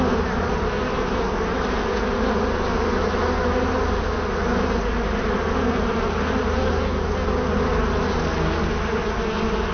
Friedhof Columbiadamm, Berlin - busy bee hive
late summer afternoon, busy bee hive at graveyard Friedhof Columbiadamm, Berlin
Some bees are investigating the wind screen closely.
(Sony PCM D50, Primo EM172)